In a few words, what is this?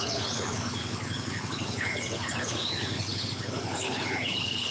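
outboard motor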